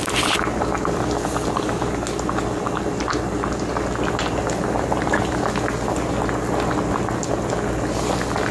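A pot of potato and tomato asaro simmering on the stove: a steady run of small bubbling pops and ticks over a low hum, with a couple of sharper ticks about half a second in.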